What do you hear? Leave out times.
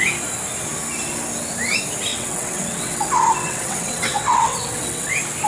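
Parakeets calling.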